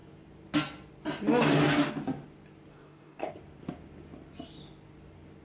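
Kitchen handling sounds: a click, then a loud scraping clatter of toast and a knife put down on a plate. After that come a few light clicks as a plastic peanut butter jar lid is twisted.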